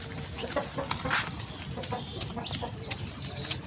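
Short clucking animal calls over scattered small clicks and rustles.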